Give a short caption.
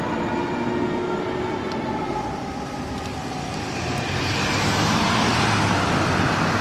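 Fire engine on an emergency call, its siren sounding over the diesel engine as it pulls away. The siren's pitch wavers up and down.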